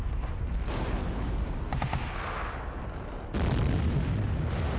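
Heavy explosions of a bombardment, one after another. Each starts suddenly and rumbles on into the next: about a second in, about three and a half seconds in, and again near the end.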